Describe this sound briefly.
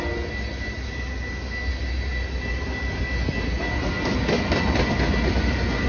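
Freight train passing.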